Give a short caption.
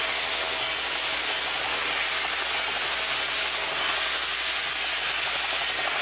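Norfolk & Western 611, a J-class steam locomotive, hissing loudly and steadily as it vents steam while building steam pressure.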